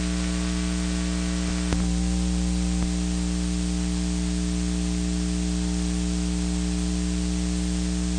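Steady electrical mains hum with faint hiss, the film's silent soundtrack. Two faint clicks sound about one and a half and two and a half seconds in, with the hum a little louder between them.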